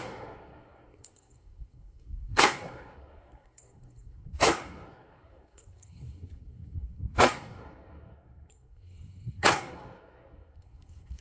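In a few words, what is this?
pistol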